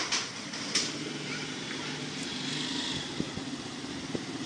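A few sharp taps in the first second, then the steady low hum of an engine running, over background street noise.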